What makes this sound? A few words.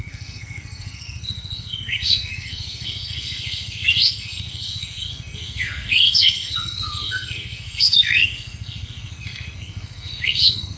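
bird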